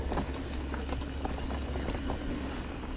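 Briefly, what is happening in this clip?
Mountain bike descending a dirt trail: wind rushing over the handlebar-mounted camera's microphone, with tyres running on dirt and the bike rattling and knocking over bumps.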